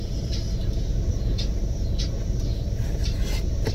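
Steady low hum inside a car cabin, with a few faint ticks and one sharper click near the end.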